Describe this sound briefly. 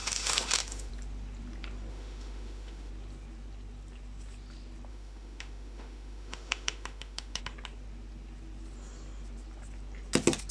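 Plastic chocolate-bar wrappers being torn open and crinkled by hand, a dense crackling and rustling.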